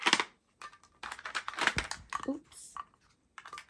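Clear plastic diamond-drill storage containers being handled and lifted out of a plastic storage tray: an irregular run of plastic clicks and clatters, with loose resin drills rattling inside.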